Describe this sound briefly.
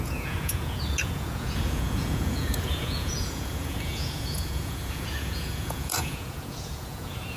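Outdoor rural ambience with faint bird chirps.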